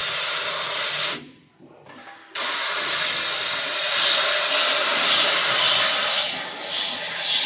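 Loud steady hiss of a 150 W CO2 laser cutter's assist-gas jet at the cutting head while it cuts sheet metal, throwing sparks. The hiss stops about one and a half seconds in, comes back about a second later and then surges up and down as the cut goes on.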